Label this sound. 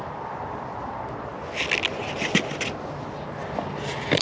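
seed packet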